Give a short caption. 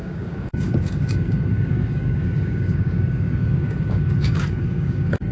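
Steady hum of a Boeing 737-900ER cabin's air conditioning at the gate.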